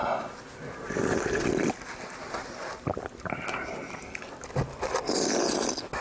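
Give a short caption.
Close-miked eating sounds of a man eating from a bowl with a spoon: chewing and mouth noises.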